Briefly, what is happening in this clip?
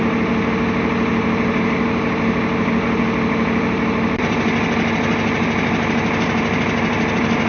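Idling engines of parked emergency vehicles, an ambulance and a fire engine, running steadily; the sound changes abruptly a few times as the shots cut between vehicles.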